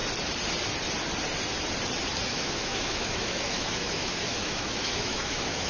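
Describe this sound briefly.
Steady, even hiss of rushing water from the stream and falls.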